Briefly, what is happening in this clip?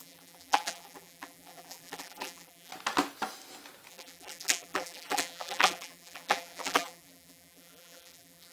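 Cardboard speaker box with a clear plastic window being handled and opened by hand: plastic crinkling and cardboard flaps scraping and tapping in scattered crackles.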